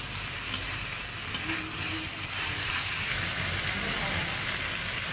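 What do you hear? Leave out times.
Sliced onions, tomatoes and chillies sizzling as they fry in a metal wok, a steady hiss. A metal spatula stirs them now and then, with a few light scrapes against the pan.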